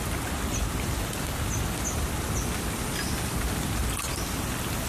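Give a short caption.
Steady wash of stream water stirred by people wading, over a low rumble, with faint short bird chirps now and then.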